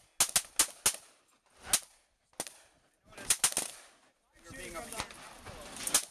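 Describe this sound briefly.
Gunshots on an outdoor firing line, irregular and sharp.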